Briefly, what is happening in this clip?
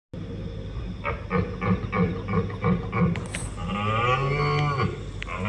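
Red stag roaring in the rut.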